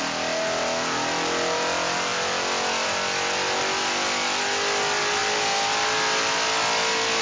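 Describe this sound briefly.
427 cubic-inch small-block Ford V8 on an engine dynamometer making a full-throttle pull.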